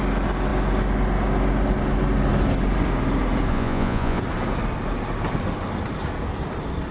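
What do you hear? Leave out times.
Vehicle engine and running noise heard from inside the cabin while driving over desert sand. The engine note rises and falls as it changes speed.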